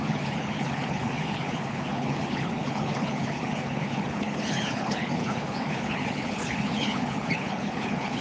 Otmoor RSPB reserve, Oxford, UK - Starlings coming in to roost after murmuration
An estimated 50,000 birds roosted in the reed beds during the winter months, and large numbers still do. I put the recorder in a Hawthorn bush and retreated to some cover to watch the birds coming in to roost in the reed beds. Greylag geese flew over at various points and Mallard and other wildfowl can be heard, along with a couple af light aircraft of course....Sony M10 with built in mics.
South East, England, United Kingdom, 23 December 2018